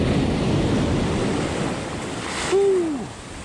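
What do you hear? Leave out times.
Ocean surf breaking and washing up the sand, with wind buffeting the microphone.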